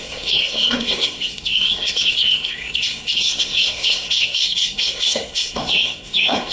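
Parrots calling in a rapid, busy stream of short, shrill chirps and screeches, with a few harsher, lower squawks mixed in.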